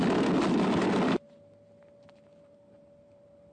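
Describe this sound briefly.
Loud, rough rushing noise from a toy Barbie Jeep rolling downhill with the camera riding in its seat: plastic wheels rattling over the ground and wind on the microphone.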